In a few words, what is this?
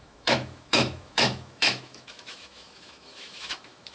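hammer and chisel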